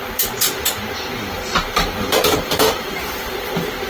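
Kitchen clatter of utensils against dishes and a pot: a few light clicks, then a quicker run of knocks about two seconds in, the loudest near three seconds, and one more near the end, over a faint steady hum.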